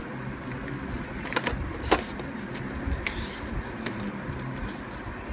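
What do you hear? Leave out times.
Hands handling the iPhone box's cardboard, paper inserts and accessories: scattered light taps, clicks and rustles.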